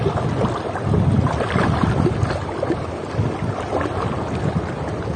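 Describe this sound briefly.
River water flowing steadily, with wind buffeting the microphone in uneven low gusts.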